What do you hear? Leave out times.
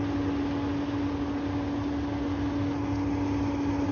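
Sugarcane harvester running steadily while it cuts cane, with one steady humming tone over its engine noise.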